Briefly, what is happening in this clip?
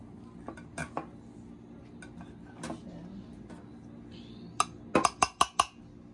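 Metal kitchen utensils and dishes clinking and knocking: a few scattered knocks.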